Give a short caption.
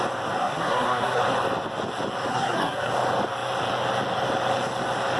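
Farmall diesel tractor engine running steadily at road speed while pulling a square baler, heard from a following car, with road and wind noise.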